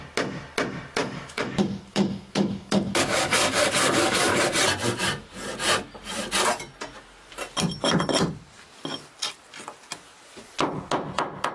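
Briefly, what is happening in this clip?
Hatchet trimming the edge of a wooden board: runs of quick, sharp wooden knocks and scraping strokes in three bursts, with short pauses between them.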